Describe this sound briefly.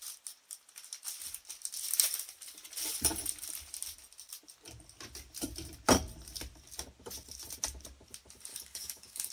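Clear plastic parts bags crinkling and rustling as small model-kit parts are handled, with small parts clicking against each other. Several sharp knocks come in between.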